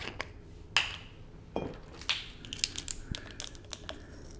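Small handling clicks, clinks and rustles from a ring of measuring spoons and a small spice jar being picked up and sorted, bunched most densely between about two and three and a half seconds in.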